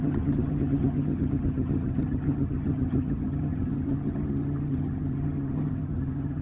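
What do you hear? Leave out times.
Suzuki GSX-S1000 inline-four engine.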